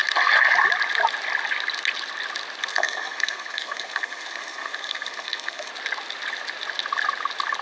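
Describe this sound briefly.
Underwater bubbling and gurgling from snorkellers moving in the water, heard through a submerged camera, with a steady faint hum underneath.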